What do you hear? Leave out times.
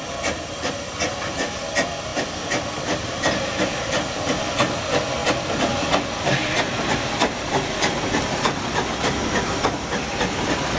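Small steam tank locomotive pulling away with a train, its exhaust chuffing over a steady hiss of steam.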